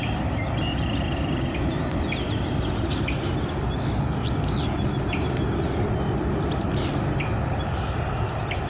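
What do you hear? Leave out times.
Steady outdoor noise, like wind on the microphone, with scattered short, high bird chirps throughout.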